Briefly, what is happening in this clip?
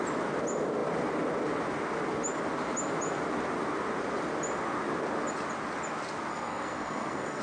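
Steady outdoor background rush with faint, short, high bird chirps scattered throughout.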